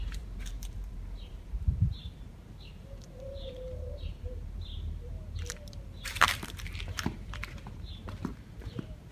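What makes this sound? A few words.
bird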